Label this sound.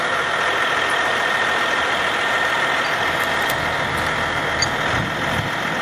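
truck engine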